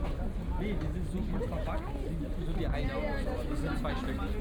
maybachufer: wochenmarkt, obst- und gemüsestand - market ambience
afternoon market ambience, looking for bread and olives. the sound of
thin plastic bags is everywhere.
(PCM D50, OKM2)
Berlin, Germany, 17 December, ~15:00